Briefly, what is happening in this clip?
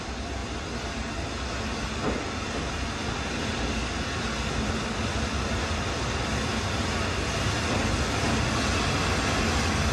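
Peppercorn A1 Pacific steam locomotive 60163 Tornado running into the station and past along the platform.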